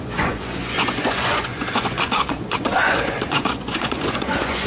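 Handling noise from an equatorial telescope mount head being carried and set down: irregular clicks, knocks and rustling, with a sharper knock near the end.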